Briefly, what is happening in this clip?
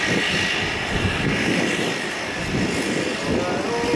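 Cessna 208 Caravan's single turboprop engine running at taxi power, a steady high whine with the propeller's churn as the plane taxis past.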